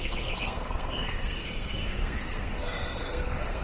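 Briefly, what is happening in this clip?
Several songbirds singing short trilled phrases over and over, over a steady low background noise.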